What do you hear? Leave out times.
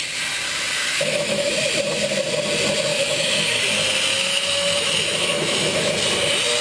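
CNC plasma cutter.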